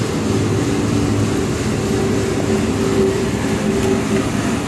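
Uncle John drum coffee roaster running, with its cooling-tray stirring arms sweeping freshly roasted beans around the tray over a steady machine hum.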